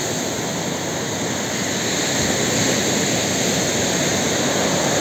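Steady rush of surf on the shore.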